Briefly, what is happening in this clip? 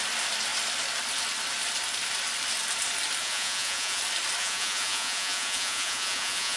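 Pork, potatoes, carrots and onion sizzling steadily in a pot, with a few sharp clicks as wooden chopsticks turn the food.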